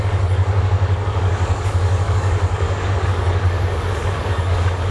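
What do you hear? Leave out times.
Diesel locomotive of an express passenger train running steadily: a constant low engine hum over an even train noise that neither rises nor falls.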